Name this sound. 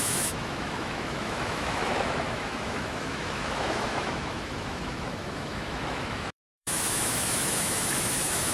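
nature ambience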